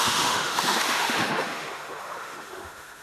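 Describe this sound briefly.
Small sea waves washing up onto a sandy shore, the surf swelling and ebbing in three stretches, each cut off suddenly.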